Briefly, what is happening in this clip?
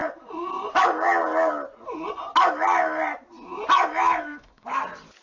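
A small black flat-faced dog giving repeated bark-howls.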